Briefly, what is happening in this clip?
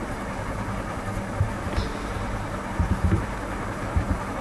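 Steady low background hum.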